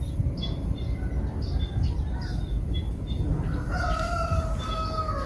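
A rooster crows once about three and a half seconds in: a single long call that drops in pitch at its end. Short high chirps from small birds repeat throughout, over a steady low rumble.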